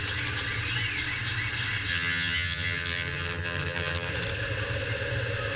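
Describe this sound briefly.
Steady low mechanical hum with a faint even hiss over it, unchanging throughout.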